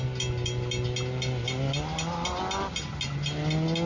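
Railroad crossing bell ringing at about four strikes a second while the crossing gates rise, stopping near the end. Under it, cars pull away across the tracks, their engines rising in pitch as they accelerate.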